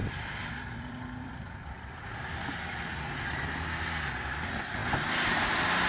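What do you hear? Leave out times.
Nissan Patrol 4x4's engine revving up and down under load as it shoves against a car.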